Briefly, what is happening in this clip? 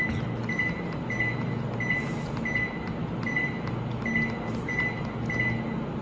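Hitachi split air conditioner beeping as it takes each signal from its remote while the off-timer button is held down and the hours step up.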